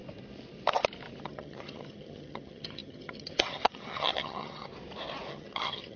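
Ducati GT1000's air-cooled L-twin engine idling as a steady low rumble. Sharp clicks and scraping noises close to the microphone come about half a second in, twice around three and a half seconds in, and again near the end.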